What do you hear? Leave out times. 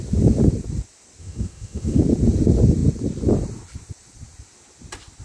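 Wind buffeting the microphone in irregular gusts, with a few sharp clicks and knocks from the car's rear seat fittings being handled.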